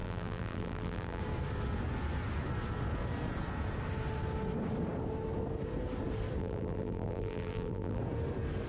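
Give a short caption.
Yamaha R6 inline-four engine with an Akrapovic exhaust, running at fairly steady revs while cruising, its pitch drifting gently up and down, with wind rushing over the microphone.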